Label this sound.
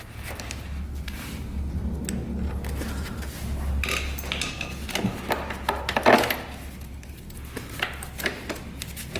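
impact wrench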